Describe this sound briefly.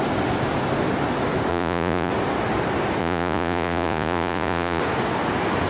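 Ocean surf: a steady, unbroken wash of breaking waves.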